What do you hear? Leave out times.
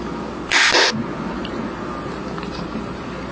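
Utensils scraping and clinking against a glass mixing bowl in four short, separate bursts.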